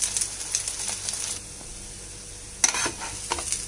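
Oil sizzling and crackling under oat-and-potato tikkis shallow-frying in a flat pan, thinning out about one and a half seconds in. About two and a half seconds in, a steel spatula scrapes and clicks against the pan as it slides under a tikki to flip it.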